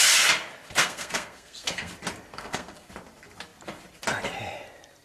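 Stainless triple-wall chimney pipe sections scraping and knocking as the upper pipe is slid down into the lower one: a loud scrape at the start, several sharp knocks, and another scrape about four seconds in.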